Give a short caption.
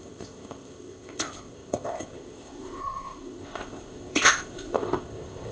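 A few scattered knocks and clatters of steel kitchen vessels being handled.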